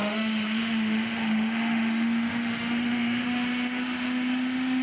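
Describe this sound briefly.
Diesel pickup truck engine under full load, pulling a weight sled.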